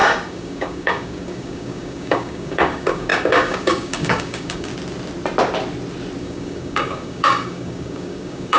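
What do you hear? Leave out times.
A dozen or so scattered metallic clicks and clinks from a screwdriver working loose the rear case screws of a Netgear ReadyNAS, with loose screws and the tool set down on a glass tabletop.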